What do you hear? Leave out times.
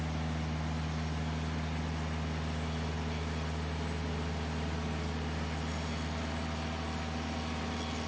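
TimberKing 2020 bandsaw mill running, its engine driving a Kenne-SAW band blade through a log with a steady cutting hiss.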